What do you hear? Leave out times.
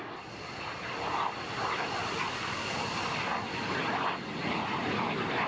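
Several SOKO G-2 Galeb jet trainers flying past in formation, their Rolls-Royce Viper turbojets giving a steady rush with a high whine.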